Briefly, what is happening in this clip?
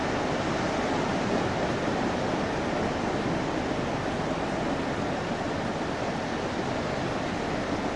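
Steady rushing noise of the sea and wind at the shore, even throughout with no engine note standing out.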